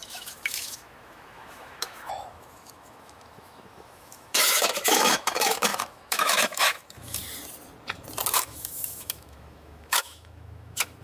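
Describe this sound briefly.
Aluminium camp cookware being handled and packed away, with a pot's folding handles clicking.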